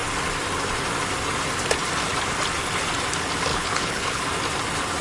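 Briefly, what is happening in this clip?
A boat motor idling steadily.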